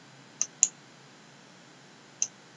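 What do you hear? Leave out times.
Computer mouse button clicking: about eleven sharp clicks, several in quick pairs.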